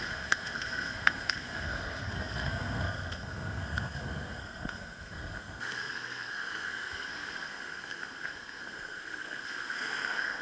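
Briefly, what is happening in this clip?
Outdoor shoreline ambience.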